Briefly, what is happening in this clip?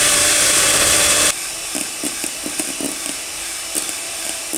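Handheld electric mixer spinning up and running at a steady high whine as its beaters whisk a thin cake batter in a stainless steel bowl.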